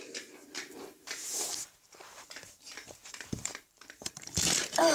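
Small plastic toy being handled: faint clicks and rustles, with one louder knock a little before the end.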